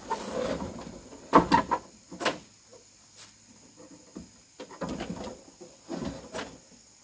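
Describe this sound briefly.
Scattered knocks, clicks and rustles of handling work.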